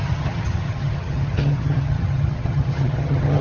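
Steady low mechanical hum and rumble, with a thin high-pitched whine that starts about three seconds in and keeps going.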